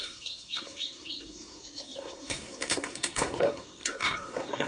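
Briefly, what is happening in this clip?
Clicks and knocks of plastic poultry feeders and cord being handled.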